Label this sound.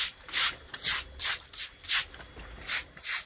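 scrubbing brush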